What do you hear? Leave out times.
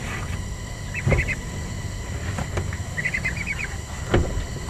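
Ducks giving soft, high trilling chatter in four short bursts over a steady drone of crickets and insects, with a few faint knocks.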